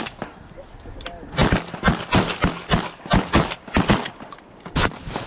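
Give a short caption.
Shotguns firing a rapid volley at waterfowl.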